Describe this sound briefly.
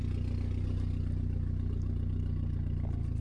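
Swapped-in Dodge SRT-4 turbocharged four-cylinder engine idling steadily just after a cold start.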